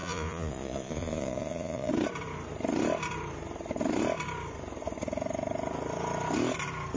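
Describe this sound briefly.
Tuned Yamaha NMAX 155 scooter, bored to about 157 cc, its single-cylinder four-stroke engine running at a standstill through a racing exhaust. It is given a series of short throttle blips, about eight, each rising in revs and dropping back to idle.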